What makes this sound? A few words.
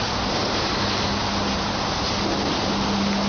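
ambient noise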